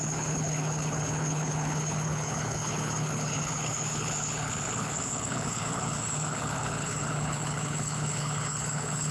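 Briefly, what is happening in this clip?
Sakpattana KM-D 4.1 rice combine harvester running steadily as it cuts and threshes rice. Its 225 HP turbocharged diesel engine gives a constant low drone.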